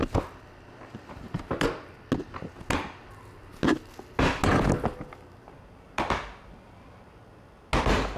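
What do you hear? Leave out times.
Musso Navigator gaming chair's backrest recline mechanism clanking and clicking as it is unlocked and the backrest is pushed through its preset locking angles and straightened up. It gives a string of sharp knocks, some with a short ring.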